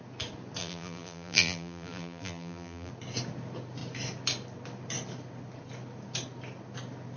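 Metal forks clicking and scraping against plates as noodles are eaten: faint, irregular light clicks, a second or so apart, the sharpest about one and a half seconds in.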